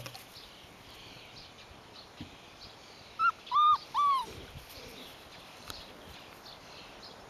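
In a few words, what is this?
puppy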